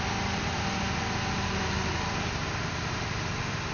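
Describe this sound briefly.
Diesel engine of heavy construction machinery running steadily, with faint tones that shift now and then.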